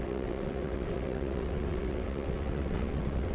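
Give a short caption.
Scania L94UB bus heard from inside the passenger saloon: the rear-mounted diesel engine runs steadily under a heavy rumble of road and body noise.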